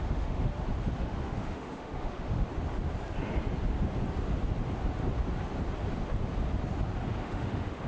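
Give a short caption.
Steady, fairly loud low rumbling noise with no speech, like wind buffeting the recording microphone.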